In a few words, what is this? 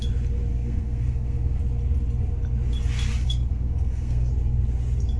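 room tone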